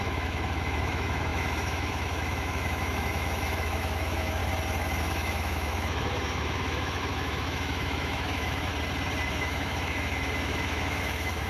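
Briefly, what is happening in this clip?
Vertical band sawmill running and cutting a trembesi (rain tree) log: a steady machine drone with a low hum that holds evenly throughout.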